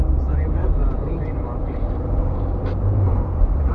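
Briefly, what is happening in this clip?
Steady low rumble of a car driving, heard inside the cabin: engine and tyre noise on the road.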